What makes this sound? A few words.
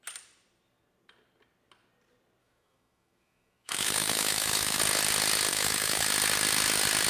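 impact wrench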